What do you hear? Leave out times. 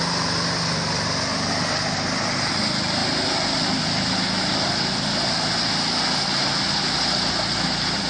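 Large industrial wood chipper running under load, chipping logs, its engine droning steadily.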